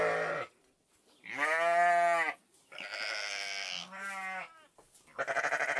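Sheep bleating: four separate calls of one to two seconds each, the last one quavering. The sound cuts off suddenly near the end.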